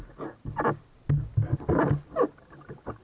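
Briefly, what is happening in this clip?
Kayak paddle strokes and choppy water splashing and slapping against the hull of a sail kayak, in irregular surges with knocks.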